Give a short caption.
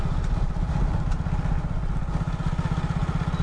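Motorcycle engine running steadily while the bike is ridden along a road, with no revving up or down.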